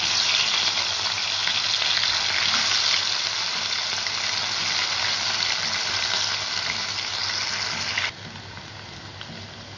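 Cornflour-coated cauliflower florets deep-frying in hot oil, just dropped in: a loud, steady sizzle that drops suddenly to a quieter sizzle near the end.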